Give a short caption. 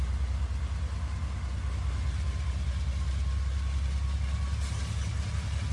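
HO-scale model freight cars rolling past on the track: a steady low rumble of wheels on rail.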